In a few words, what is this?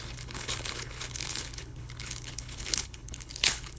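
plastic bag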